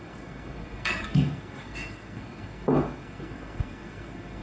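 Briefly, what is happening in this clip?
Tableware clinking: a metal ladle knocking against a stainless steel pot and ice clinking in a glass of water as it is drunk from and set down.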